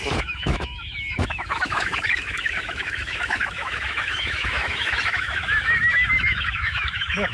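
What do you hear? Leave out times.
A large free-range flock of chickens clucking and calling all at once, a dense continuous chatter.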